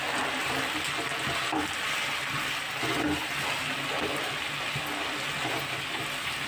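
Chopped okra sizzling in oil in a nonstick wok while a slotted spatula stirs it, with a few light knocks of the spatula against the pan about one and a half and three seconds in.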